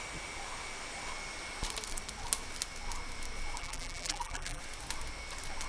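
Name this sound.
campfire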